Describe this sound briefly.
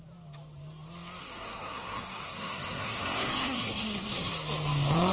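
Several small four-cylinder rally cars, Peugeot 106s among them, driving hard one after another.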